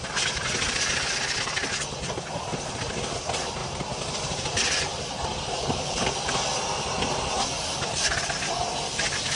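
Steam cleaner hissing in short bursts several times, over a steady rushing background noise.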